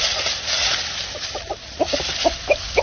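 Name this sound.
chicken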